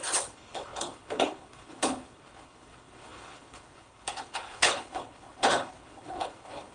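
Irregular small metal clicks and ticks as a screw and the threaded eye end of a metal stabilizing brace are handled and fitted by hand onto a 3D printer frame bracket, in clusters with a pause of about two seconds midway.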